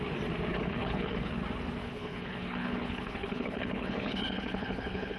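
Two-bladed Bell military helicopter rotor chopping overhead, a rhythmic thudding of about ten beats a second over the engine's steady run. It swells loudest about halfway through as an aircraft makes a pass, then eases.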